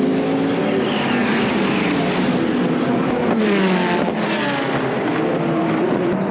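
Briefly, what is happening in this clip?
Several endurance race cars running at speed past the grandstand, their engines overlapping in a continuous drone.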